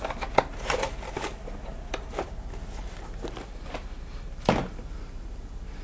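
A cardboard box of phone screen assemblies being rummaged by hand: light clicks of plastic parts and rustling cardboard over the first couple of seconds, with a sharp knock about half a second in. A duller thump comes near the end, the loudest sound.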